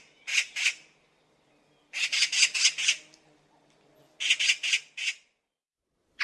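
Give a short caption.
Eurasian magpie chattering: bursts of a rapid rattling call.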